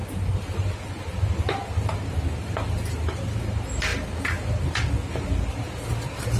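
Sparse light clicks and taps, about seven over a few seconds, as cups of rangoli powder are handled and set down on a marble floor, over a low steady hum.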